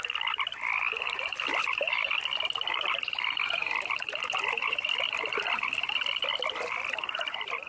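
Evening chorus of frogs and toads calling: many overlapping high trills and shorter croaking calls, growing a little fainter near the end.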